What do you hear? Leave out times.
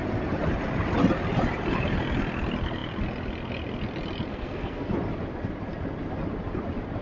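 Motorcycle under way at road speed: wind rushing over the helmet microphone, with the engine and road noise running underneath.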